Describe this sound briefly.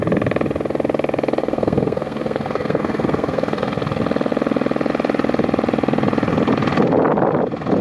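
Eurocopter AS350 B2 (H125) helicopter in flight, coming toward the listener.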